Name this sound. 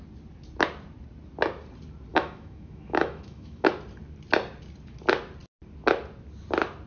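pop-it toy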